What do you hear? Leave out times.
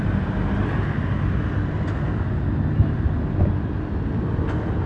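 City street ambience dominated by a steady rumble of road traffic.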